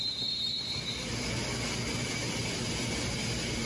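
Steady mechanical rumble with a low hum; a high thin tone fades out about a second in.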